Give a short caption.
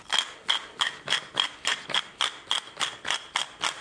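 Salt and pepper being dispensed from a clear plastic seasoning container onto pounded beef.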